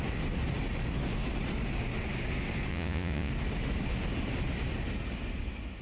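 Shinkansen bullet train rushing past at speed: a loud, steady rushing noise over a low rumble that swells up, holds for about five seconds, then starts to fade near the end.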